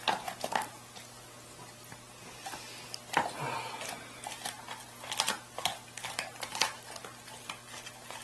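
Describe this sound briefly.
A dog chewing frozen raw chicken, with irregular sharp crunches and cracks of teeth on the hard frozen meat.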